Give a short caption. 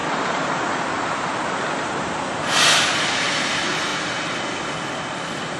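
Kintetsu commuter train approaching along the station platform, its running and wheel noise steady.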